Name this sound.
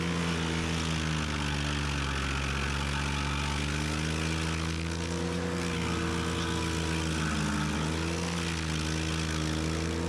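stump grinder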